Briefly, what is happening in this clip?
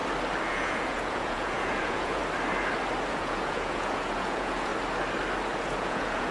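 Water rushing steadily over the Siegwehr, a weir on the river Sieg.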